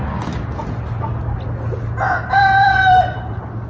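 A rooster crowing once, a single held crow of about a second starting a little past two seconds in, over a steady low rumble.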